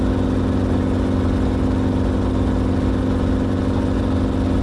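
Enstrom helicopter in cruise flight: a steady drone of engine and rotor, several constant tones with no change in pitch or level.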